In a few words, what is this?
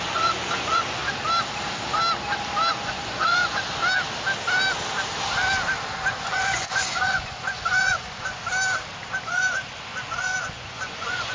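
goose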